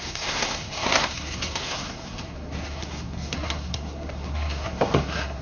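Newspaper pages rustling and crinkling as they are handled and leafed through, in irregular bursts, with a steady low hum underneath.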